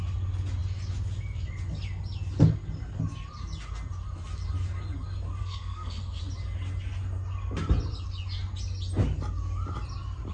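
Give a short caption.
Steady low background hum with faint bird chirps and a few short knocks.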